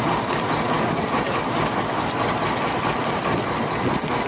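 Fishing boat's engine running steadily, with a constant scatter of small clicks from a deck heap of freshly caught fish flapping.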